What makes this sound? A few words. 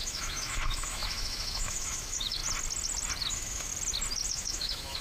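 bird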